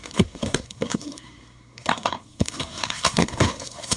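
A cardboard shipping box being opened by hand: flaps and packing tape tearing and crackling, heard as a few sharp clicks early, then a dense run of crackles and rips in the second half.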